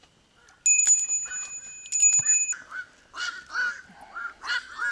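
A small bite bell on a bottom fishing rig ringing steadily for about two seconds, the sign of a fish taking the bait. Then a bird honks several times.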